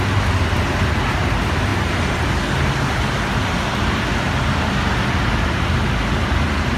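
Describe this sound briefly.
Steady heavy rain pouring onto puddled, flooded ground, with a low rumble underneath.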